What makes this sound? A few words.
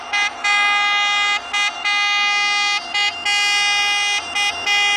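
fire engine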